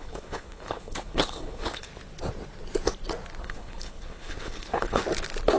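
Close-miked chewing of jjajang rice with crunchy kimchi and cheongyang chili peppers: a steady run of wet mouth clicks and crunches.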